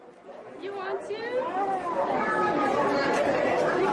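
Indistinct talk and chatter of several voices. It starts faint after a sudden cut and builds to steady conversation within about two seconds.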